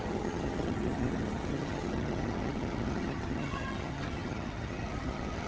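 Inside a Scania compressed-natural-gas articulated city bus on the move: steady low engine and drivetrain rumble with road noise, the low tone shifting about one and a half seconds in.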